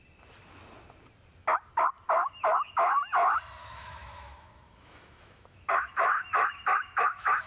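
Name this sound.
turkey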